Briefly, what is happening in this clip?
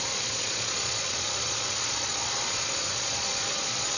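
Heavy-duty mattress flanging machine's high-speed double-needle Pegasus sewing head running at speed as a thick mattress panel is fed through, as a steady whir.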